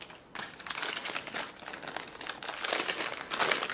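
Ration packaging crinkling and rustling as it is handled and opened, starting about half a second in and growing busier and louder toward the end.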